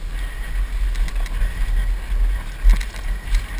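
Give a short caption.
Mountain bike ridden over a rough, rutted trail, heard through a helmet camera's microphone: a steady low rumble of wind and movement on the mic, with scattered rattles and knocks from the bike and a few louder knocks.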